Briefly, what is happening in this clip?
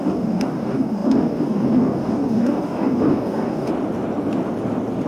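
Wind rushing over the camera microphone while riding a road bike: a steady low rumble, with faint sharp clicks here and there.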